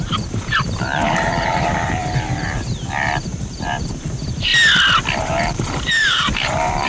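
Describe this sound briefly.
Zebras calling.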